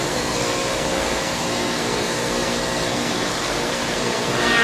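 Steady machinery hum with several fixed tones over a haze of noise, growing louder about four and a half seconds in.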